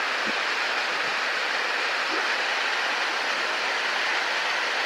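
Steady, even rushing of a mountain stream's water running over granite rock.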